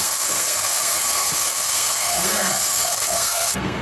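Battered onion rings deep-frying in hot oil in an aluminium kadai, a steady sizzling hiss that cuts off near the end.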